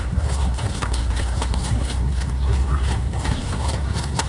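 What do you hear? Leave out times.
Small animal splashing and pawing in a shallow plastic tray of water: a steady run of small splashes and drips, with a few louder splashes later on.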